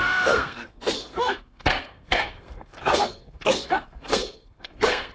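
Martial-arts fight shouts: one long yell, then a run of short, sharp shouts and grunts about twice a second. A couple of sharp strike sounds come in between.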